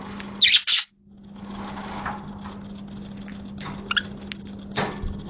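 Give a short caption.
Male budgerigar giving short, high, squeaky calls in a falsetto voice, a dozen or so scattered through, some in quick pairs.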